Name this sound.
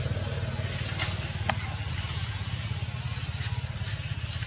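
water splash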